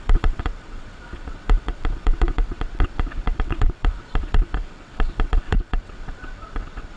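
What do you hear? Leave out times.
Mountain bike riding over a bumpy dirt trail, heard from a handlebar-mounted camera: dense, irregular knocks and rattles of the bike and camera mount jolting over the ruts, over a low rumble.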